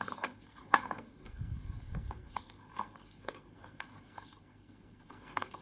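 Irregular light clicks and knocks of plastic and cable being handled: the flexible shaft and cord of a mini rotary grinder kit pulled out of the clips of its moulded plastic case, with one sharper click a little under a second in.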